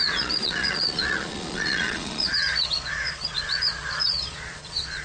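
Birds calling over and over: a steady run of short arched calls, with quick higher chirps above them, over a faint low hum. A sharp knock sounds near the end.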